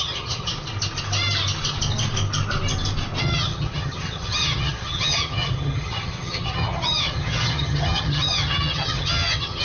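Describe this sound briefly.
Zebra finches chirping and calling in quick runs of short, high notes.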